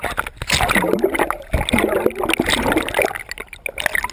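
Pool water splashing, sloshing and bubbling around a GoPro camera as it dips under the surface: a loud churning rush that starts suddenly, full of small crackles.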